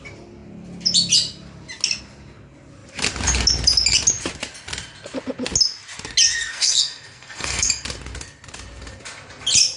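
Rosy-faced lovebirds giving short shrill chirps, several times, while wings flap and the wire cage rattles and scrabbles as a bird is put in by hand.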